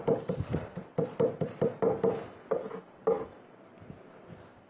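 Small hammer pounding frozen animal fat on a marble slab, crushing it for oar grease (sivo): a quick run of sharp knocks, about three or four a second, that stops a little before three and a half seconds in.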